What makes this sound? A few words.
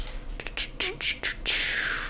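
computer mouse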